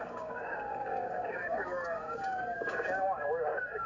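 Police sirens wailing, several overlapping tones that rise and fall slowly.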